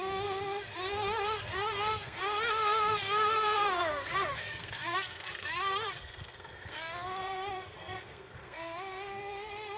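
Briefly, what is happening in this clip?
GS Racing Storm Evo nitro RC car's 3.5 cc two-stroke glow engine, running on 16% nitro fuel, revving up and down over and over as it is driven.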